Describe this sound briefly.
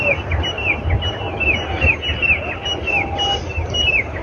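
Partridges (teetar) calling.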